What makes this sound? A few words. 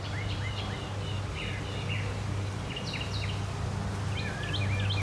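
birds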